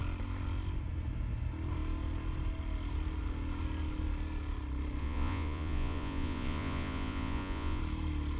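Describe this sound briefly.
Adventure motorcycle engine running under way, a steady drone with small rises and falls in revs and some rattle.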